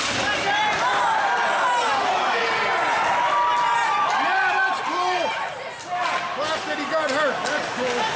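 Many spectators talking and calling out at once in the echoing hall of an ice rink during a hockey game, with a few sharp knocks from play on the ice.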